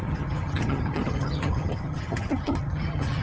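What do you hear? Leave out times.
Backyard hens making soft, short clucks and croons while they forage, with sharp pecking clicks in the straw.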